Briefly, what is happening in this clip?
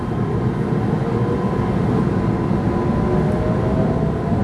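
Keihan 13000 series electric train heard from the cab: a steady hum with a constant high tone while it stands at the platform.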